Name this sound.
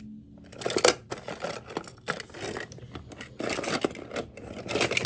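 plastic toys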